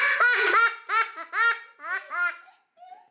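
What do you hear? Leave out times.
A young child laughing.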